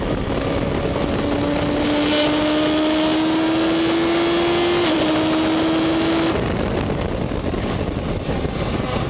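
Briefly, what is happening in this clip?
Reynard Inverter's motorcycle-derived four-cylinder engine at full throttle, heard from the open cockpit: the pitch climbs through each gear and drops sharply at each quick upshift.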